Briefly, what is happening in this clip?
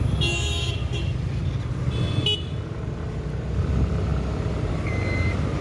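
City road traffic heard from a moving motorcycle: a steady engine and road rumble.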